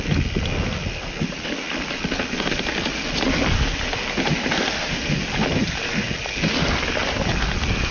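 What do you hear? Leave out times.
Mountain bike rolling down a dirt trail: tyre noise on dirt and rocks with frequent knocks and rattles from the bike over bumps, and wind on the camera microphone.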